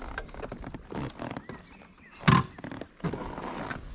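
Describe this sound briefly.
KTM 1290 Super Duke R's V-twin engine running steadily.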